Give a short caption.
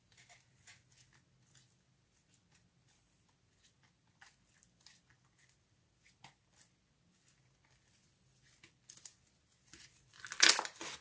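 Thick butter slime being pulled, stretched and squished by hand, giving scattered soft sticky clicks and pops with pauses between them.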